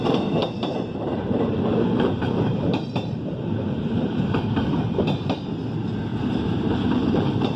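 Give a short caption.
CSX double-stack intermodal train of container-laden well cars rolling past: a steady rumble of steel wheels on rail, with irregular wheel clicks.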